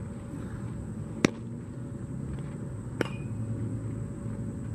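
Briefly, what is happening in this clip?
Three sharp cracks of a baseball being hit and caught in infield practice.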